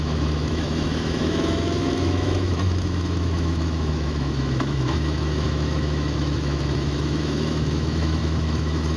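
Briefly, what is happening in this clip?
Motorcycle engine running at cruising speed, heard from on board the bike.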